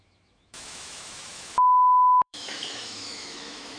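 Edited-in transition effect: a short burst of static hiss, then a loud, steady single-pitch beep lasting about two-thirds of a second that cuts off with a click, after which a steady hiss of background noise comes in.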